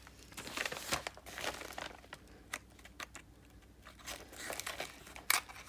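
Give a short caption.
A parcel being opened by hand.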